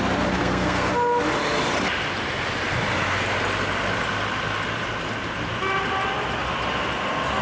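Street traffic noise of passing cars, with a short car horn honk about a second in, the loudest sound, and another brief horn toot about five and a half seconds in.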